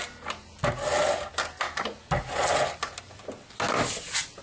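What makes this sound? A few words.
tape gun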